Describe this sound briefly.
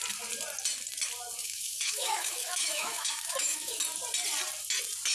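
Garlic sizzling in hot oil in a stainless steel pan while a metal spoon stirs it, scraping and clicking against the pan.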